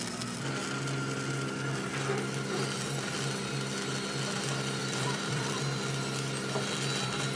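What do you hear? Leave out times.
Stick welding on the steel drum of a road roller.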